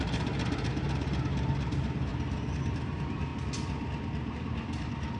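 CC201 diesel-electric locomotive moving slowly past: a low engine rumble and fast clacking of wheels over the rail, busiest in the first few seconds, with a faint steady whine and a few single sharp clacks later.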